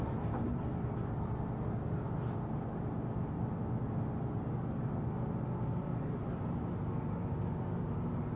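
Cabin noise of a Hong Kong MTR M-Train electric multiple unit running underground: a steady rumble with a few faint held tones.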